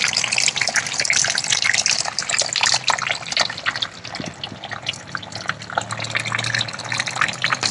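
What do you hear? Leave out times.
Thin streams of water from a small homemade plastic-bottle fountain falling and splashing onto pebbles and water in a plastic tub. The splashing is a steady run of many small splashes and drips.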